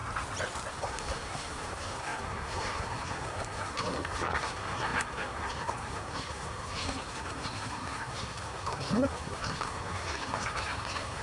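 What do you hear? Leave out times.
Several dogs moving about close to the microphone, mostly quiet.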